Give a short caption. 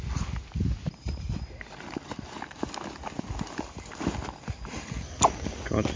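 Close handling noise from hiking gear: low rumbling and rustling from the camera being moved, broken by sharp clicks and knocks.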